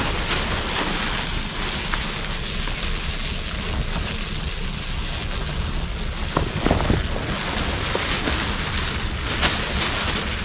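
Plastic bag and tarpaulin sleeve rustling and crinkling as a wild bee nest is scooped into the bag by hand, a steady crackly hiss with a few sharper crackles.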